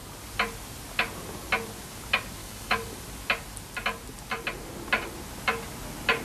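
Steady mechanical ticking, a little under two ticks a second, each tick sharp with a short ring, with a few extra quicker clicks around the middle.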